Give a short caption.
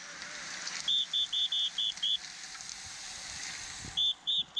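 A peloton of racing bicycles sweeping past, the whirr of tyres and freewheels swelling and fading.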